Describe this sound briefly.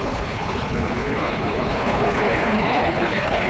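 Chatter of a queuing crowd of passengers over the steady noise of running bus engines.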